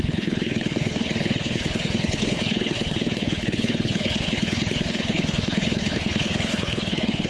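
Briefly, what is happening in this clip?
A 212cc single-cylinder four-stroke engine on a motorized kayak, running loud and steady while it drives the kayak out across the water.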